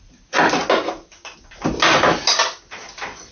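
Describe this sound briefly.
Clicks and clanks of metal hand tools undoing bolts.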